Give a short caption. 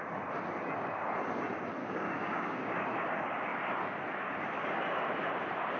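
Airbus A350-900's Rolls-Royce Trent XWB turbofan engines on landing approach.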